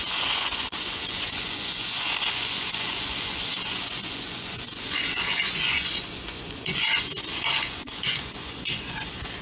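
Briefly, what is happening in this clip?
Butter melting and sizzling in a hot cast iron skillet, stirred and spread around the pan with a wooden spatula.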